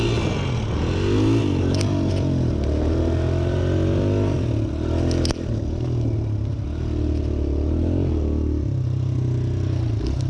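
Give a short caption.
Suzuki DR-Z125L's single-cylinder four-stroke engine being ridden hard, its revs rising and falling over and over as the throttle is worked.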